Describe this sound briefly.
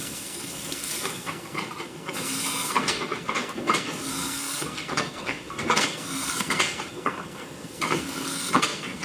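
SANY SY215C hydraulic excavator working, its engine and hydraulics running under load, with repeated irregular crunches and metallic clanks as the bucket chops felled oil palm trunks into pieces.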